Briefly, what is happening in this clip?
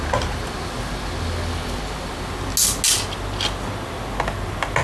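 Scattered small clicks and taps of a screwdriver taking out the four screws that hold the hard drive in the laptop's base, with a few louder sharp clicks.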